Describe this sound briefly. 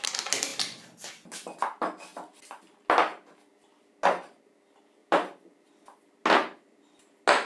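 Rusty cast-iron castings and steel rods and pipes of a disassembled chisel mortiser being set down one after another on a wooden workbench.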